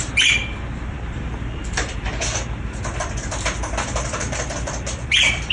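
Pet budgerigars giving a few short, high chirps, one about half a second in and two near the end, with soft scratchy chatter and rustling between them.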